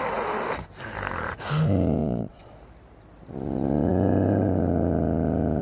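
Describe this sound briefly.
A young moose's long, low, steady-pitched moans.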